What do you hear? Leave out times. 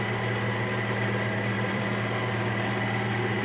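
Taurus Mycook 1.6 kitchen robot's mixing motor running steadily with a low hum and a high whine.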